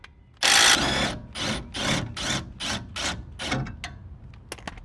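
Maximum cordless impact wrench with a 21 mm socket on a Jeep Wrangler's factory track bar bolt: one loud run of nearly a second as it breaks the bolt loose, then about six short trigger pulses roughly 0.4 s apart. A few light metal clicks near the end.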